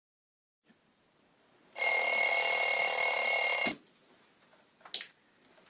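A bell rings loudly and steadily for about two seconds, starting about one and a half seconds in and cutting off suddenly. A single short click follows about a second later.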